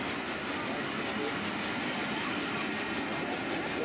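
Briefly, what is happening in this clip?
A train of passenger coaches rolling past close by, with the steady noise of wheels on rails.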